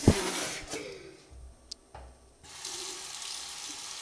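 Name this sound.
water tap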